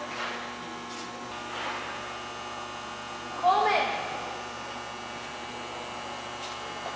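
Steady electrical hum. About three and a half seconds in there is one brief, louder pitched sound whose tones bend.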